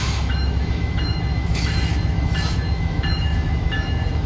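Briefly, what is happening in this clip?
A train going by.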